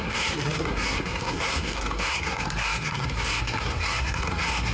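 Large pit bull-type dog panting rapidly with its mouth open, close to the microphone, in quick raspy breaths about three times a second.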